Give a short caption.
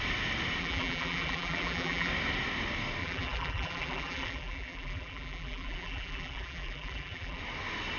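Steady rumble of a Cessna Caravan's turboprop engine and wind through the open jump door in the cabin.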